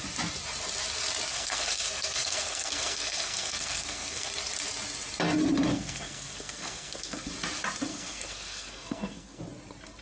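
Potato rösti sizzling as it fries in vegetable oil in a nonstick pan. About five and a half seconds in there is a brief louder scrape of the spatula against the pan, and the sizzle fades near the end.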